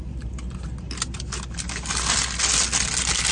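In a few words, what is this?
snack bag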